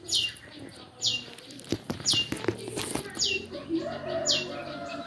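Caged long-tailed shrike (cendet) calling: a high note sweeping down, repeated about once a second. A sharp click about two seconds in, then a few more clicks a little later.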